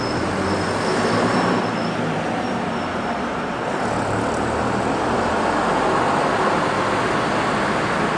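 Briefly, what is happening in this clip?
Street traffic.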